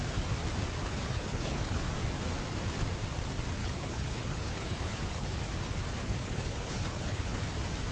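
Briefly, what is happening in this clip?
Steady rushing noise, heaviest in the low end, with no distinct events; no elephant calls, footsteps or splashing stand out from it.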